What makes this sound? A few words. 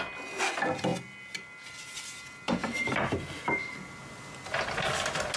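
miter saw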